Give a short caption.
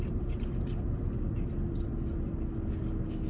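A person chewing food, with small wet mouth clicks, over a steady low hum inside a vehicle cabin.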